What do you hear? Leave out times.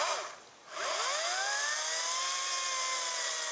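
Ryobi 40-volt brushless electric 14-inch chainsaw cutting into the trunk of a small spruce.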